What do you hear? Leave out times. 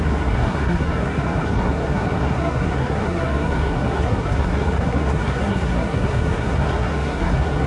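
Diesel bus engine and drivetrain running under way, heard from inside the passenger saloon.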